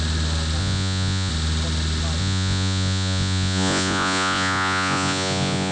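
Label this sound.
car engine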